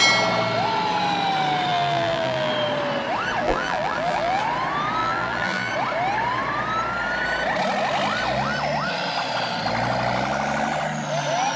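Emergency-vehicle siren: long rising wails alternating with quick up-and-down yelps, over a low engine drone.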